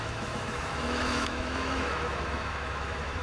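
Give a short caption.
KTM 350 EXC-F single-cylinder four-stroke dirt bike engine running under way, with wind noise on the helmet-camera microphone.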